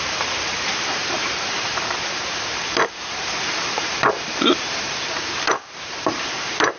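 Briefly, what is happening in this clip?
A knife chopping onion and garlic on a wooden cutting board, making sharp knocks.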